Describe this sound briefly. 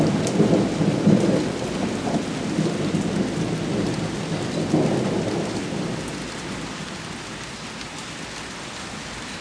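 Steady rain hissing, with scattered drops ticking.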